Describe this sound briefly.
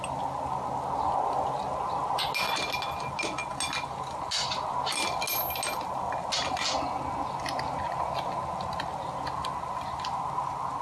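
Clinks and knocks of stainless steel fittings being handled.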